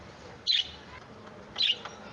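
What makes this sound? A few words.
bird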